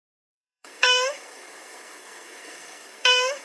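A domestic tabby cat meowing twice, two short meows about two seconds apart, each ending with a slight rise in pitch, over faint background hiss.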